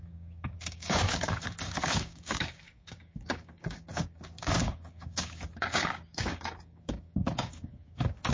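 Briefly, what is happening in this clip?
Wooden lap siding boards being pried and ripped off a wall with a claw hammer and a flat pry bar: irregular bursts of cracking and splintering wood, with knocks and metal clinks from the tools.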